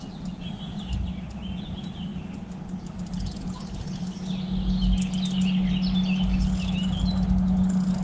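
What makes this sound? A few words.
birds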